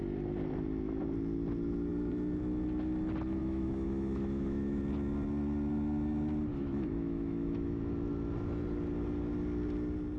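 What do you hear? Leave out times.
Yamaha RX100's single-cylinder two-stroke engine, fitted with a Y1 cylinder kit, running under way as the bike is ridden. Its exhaust note climbs slowly in pitch.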